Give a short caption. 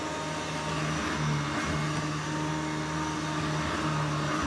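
Hoover Turbomaster upright vacuum cleaner switched on.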